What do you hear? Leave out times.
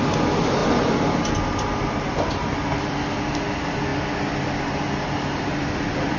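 Odd-form PCB insertion machine running, with its vibratory bowl feeders.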